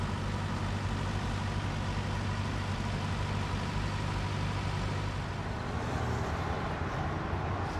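Heavy diesel engine of a ground-drilling rig running at a steady low hum. About five seconds in it gives way to the broad, shifting wash of multi-lane road traffic.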